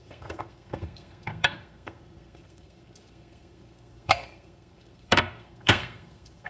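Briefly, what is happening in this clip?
Kitchen prep handling while flour is measured out.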